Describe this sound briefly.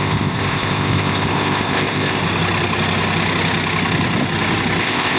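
Farm tractor's diesel engine running steadily as it pulls a rear-mounted rotary tiller through a flooded, muddy field.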